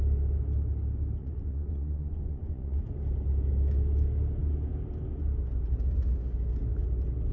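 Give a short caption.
A car on the move.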